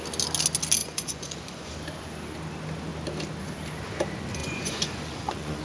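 Keys jangling and clicking, densest in the first second, then a few scattered small clicks over a faint low steady hum, as the motorcycle's ignition key is handled before the engine is started.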